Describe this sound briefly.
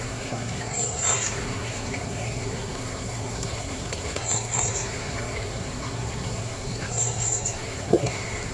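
Water pouring and trickling steadily into a garden pond, over a steady low hum.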